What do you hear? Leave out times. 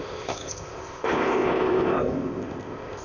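Ground ginger shaken from a plastic shaker and fennel seeds poured from a jar into a pot of thick tamarind-date chutney: two stretches of even, pouring hiss.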